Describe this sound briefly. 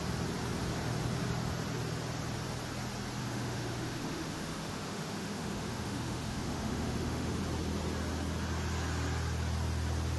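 PDQ LaserWash M5 touchless car wash spraying a car.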